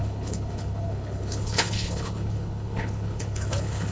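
CAT 303C CR mini excavator's diesel engine running steadily under load as its bucket pushes a tree over, with sharp cracks of the wood giving way, the loudest about two seconds in.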